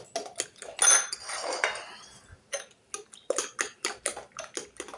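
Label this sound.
bowl and utensil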